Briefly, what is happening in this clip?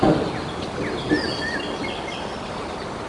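Outdoor summer ambience: songbirds singing repeatedly.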